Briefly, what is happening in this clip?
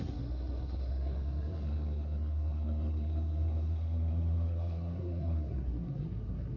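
MAZ-203 city bus pulling away from a stop, heard from inside.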